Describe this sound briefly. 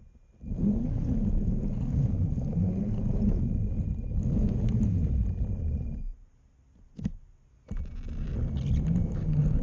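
Electric motor and wheels of a LEGO train rolling over plastic LEGO track, heard from a camera riding on the train: a loud rumble with a wavering hum.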